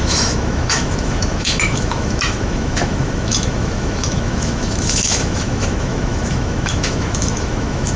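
Eating sounds: scattered soft clicks and smacks of mouth and fingers on grilled fish, with a few sharper ticks of a fork on a plate, the sharpest about two and five seconds in, over a steady faint hiss.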